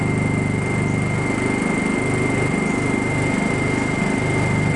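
Two Honda 2000-watt inverter generators, one a Honda Companion, running together at low idle on economy throttle with no load. It is a steady low engine hum that swells and dips as the two engines drift in and out of step, with a thin steady high whine over it.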